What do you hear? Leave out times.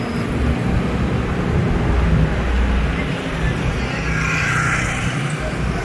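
Street traffic: cars and motorcycles going past in a steady wash of road noise, with a heavy low rumble throughout.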